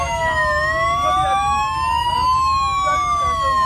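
Two motorcade sirens wailing out of step, each tone gliding slowly up and down, over a steady low rumble.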